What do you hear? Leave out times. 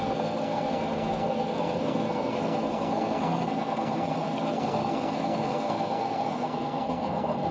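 FK-2 copy-milling woodworking machine running.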